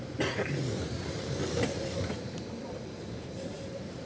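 Steady hum and low rumble of an indoor RC racing hall, with a sharp knock about half a second in and a fainter one near two seconds.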